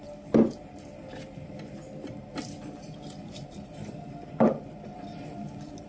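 Wooden spoon working a mass of boiled soybeans in a cloth-lined fermenter, giving two sharp wooden knocks about four seconds apart and a few faint ticks over a faint steady hum.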